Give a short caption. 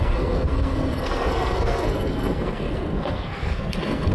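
Wind rushing over the microphone of a moving road bike, over a steady low rumble from the tyres rolling on the path.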